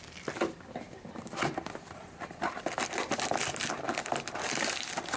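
A sealed 2011-12 Titanium hockey card box being torn open by hand and its packs pulled out: crinkling and tearing of wrap and cardboard, with scattered sharp clicks, the loudest about one and a half seconds in.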